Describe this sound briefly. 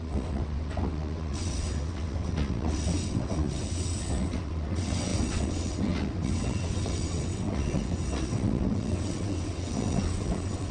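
Running sound of a JR West 105 series electric train heard from on board: a steady low traction-motor hum and wheels on rail, with scattered clicks.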